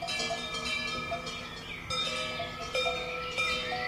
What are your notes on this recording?
Recorded with a pair of DPA 4060s and a Marantz PMD661